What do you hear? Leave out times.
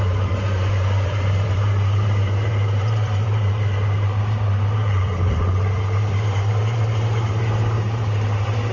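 Heavy diesel earth-moving machinery running: a loud, steady, deep engine drone.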